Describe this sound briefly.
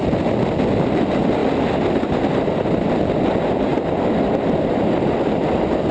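Honda CRF250L single-cylinder motorcycle riding at speed: a loud, steady rush of wind on the microphone mixed with engine and road noise.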